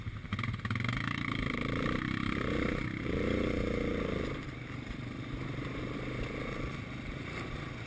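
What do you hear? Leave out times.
Quad bike engine running over a dirt track, revving up and down several times as the throttle opens and closes, with clattering.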